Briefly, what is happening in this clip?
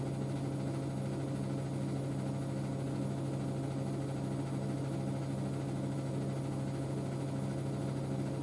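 Siemens Siwamat IQ 716 washing machine running with a steady, even motor hum and a light regular pulsing.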